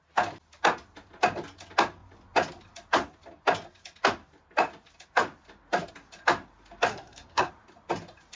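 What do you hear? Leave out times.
Wing Chun wooden dummy knocked again and again by forearms and hands during blocking and striking drills.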